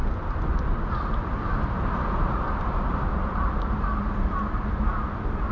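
A cat eating from a metal dish, with faint scattered chewing and licking clicks over the steady low rumble of city traffic.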